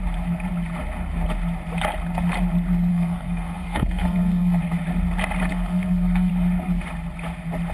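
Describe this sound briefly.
Water rushing and spraying along the hull of a Chrysler Musketeer catamaran sailing fast through three-foot waves, heard close to the hull. Sharp slaps come irregularly as the hull hits waves, over a low rumble of wind on the microphone.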